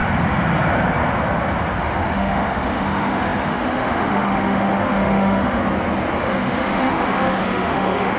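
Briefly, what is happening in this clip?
Airbus A320-214's twin CFM56-5B turbofan engines on the take-off roll.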